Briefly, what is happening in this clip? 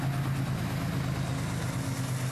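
Diesel-electric freight locomotives running with a train of wagons.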